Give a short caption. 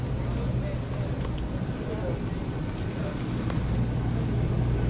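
Supermarket interior ambience: a steady low hum runs throughout, with indistinct shoppers' voices and a few faint clicks.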